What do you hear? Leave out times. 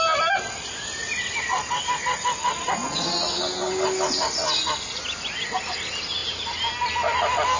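Farmyard ambience: scattered short calls from birds and farm animals.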